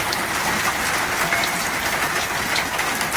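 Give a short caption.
Heavy rain falling steadily, with scattered individual drips ticking on nearby surfaces.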